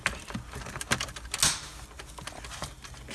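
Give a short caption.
Plastic interior trim being pried off with a plastic pry tool: scattered clicks, taps and scrapes of the tool and the panel edges.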